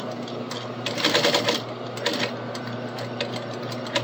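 Industrial sewing machine stitching through nylon webbing: a quick run of rapid needle strokes about a second in, over a steady hum, then a few single clicks.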